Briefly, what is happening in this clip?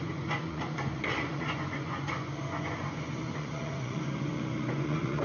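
Hitachi excavator's diesel engine running under load.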